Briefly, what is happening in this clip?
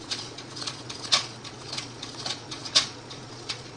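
Homemade soda-can gamma-type Stirling engine with a CD flywheel, heated on a stove burner and running.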